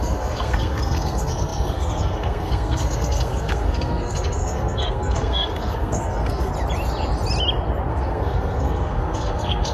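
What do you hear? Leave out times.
Small birds chirping and singing in short, scattered calls over a steady low rumble.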